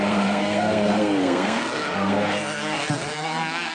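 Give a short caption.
Racing underbone (bebek) motorcycles on a dirt track, their engines revving hard, the notes rising and falling repeatedly as the riders accelerate and change gear, several bikes overlapping.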